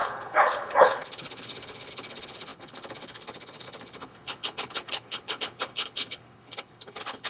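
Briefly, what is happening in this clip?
Socket ratchet clicking in quick, evenly spaced runs as bolts are worked, broken by a louder clank and a few short metallic squeaks.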